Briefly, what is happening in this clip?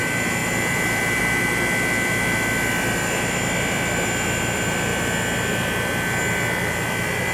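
Central air conditioner's outdoor condenser unit running steadily, its fan and compressor droning with several constant tones, while water mist sprays over the coil from misting nozzles fed by a compressor-switched solenoid valve.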